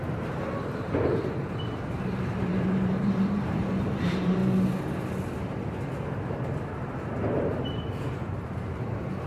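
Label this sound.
freight train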